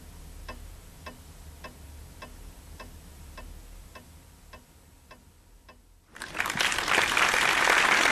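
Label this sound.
applause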